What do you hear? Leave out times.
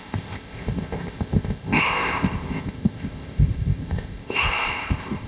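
Handling noise from a phone camera being moved about: irregular low bumps, clicks and short rustles over a steady low hum.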